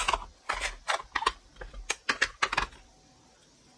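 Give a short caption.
Burdock root pushed back and forth across a plastic mandoline slicer's blade.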